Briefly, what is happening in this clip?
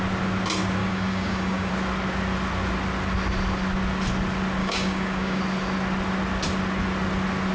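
Hard PVC pipe fittings being handled on a workbench: a few short, sharp clicks and knocks as the pieces are fitted together and set down, over a steady low hum in the room.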